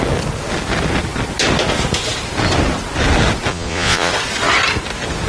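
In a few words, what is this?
baking sheet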